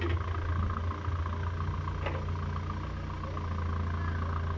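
Komatsu backhoe loader's diesel engine running steadily with a low hum, with a few short knocks over it.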